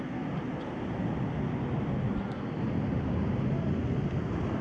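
Steady rush of water from artificial waterfalls pouring into a water-park pool, heaviest in the low end.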